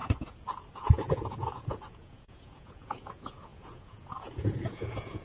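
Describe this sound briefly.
Fingers rubbing and pressing an adhesive fabric patch into place inside a small juice-carton bag: scratchy rustling of paper and carton with small taps. It comes in two spells.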